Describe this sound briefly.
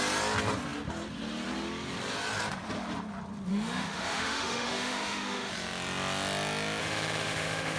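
A car doing donuts.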